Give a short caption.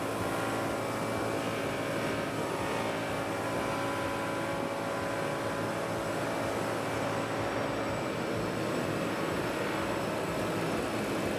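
Vario CH-47 Chinook scale model helicopter in flight, its tandem rotors and drive running with a steady hum that holds an even level throughout.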